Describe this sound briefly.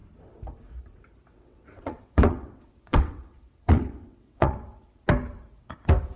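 Fist pounding on a room door, heard from the inside: a few scattered knocks.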